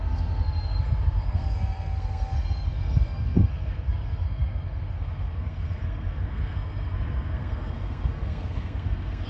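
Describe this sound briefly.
BNSF freight train rolling slowly in reverse.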